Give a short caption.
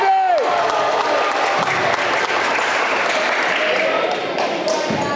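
Sounds of a youth basketball game in a gymnasium: a basketball bouncing on the hardwood court and indistinct shouts from players and spectators, echoing in the large hall.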